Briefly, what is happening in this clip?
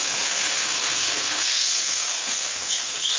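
Airbrush blowing air and rinse water through its nozzle while being cleaned.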